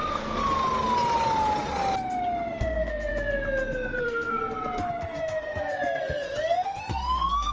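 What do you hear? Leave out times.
Fire engine siren wailing.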